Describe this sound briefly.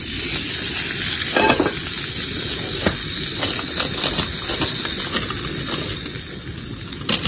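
Butter sizzling and frying in a hot cast iron skillet on a portable gas stove.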